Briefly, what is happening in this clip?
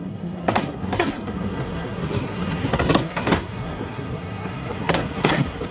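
A rail vehicle running along the track, over a steady rumble, with its wheels clacking over rail joints in pairs several times.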